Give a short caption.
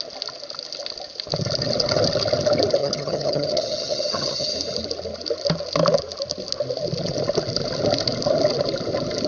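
Scuba diver breathing through a regulator underwater: a short hiss on each inhale.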